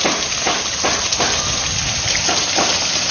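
Water jetting from a hose onto tall elephant grass: a steady spraying hiss with irregular spatters as the stream strikes the leaves.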